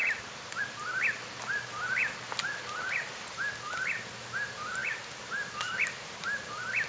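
A bird calling over and over, a short phrase ending in a quick rising note, about once a second, with faint crackling of a wood campfire.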